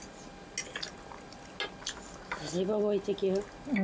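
Metal forks clinking and scraping against a ceramic plate as noodles are stirred and lifted, with a few separate sharp clinks. A voice is heard briefly near the end.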